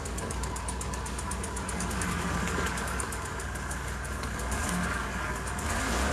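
UAZ-469 off-roader's engine running steadily, without revving.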